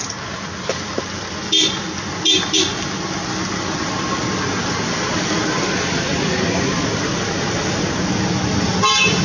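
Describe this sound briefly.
A convoy of 4x4 off-road vehicles driving past on a gravel road, engines running steadily.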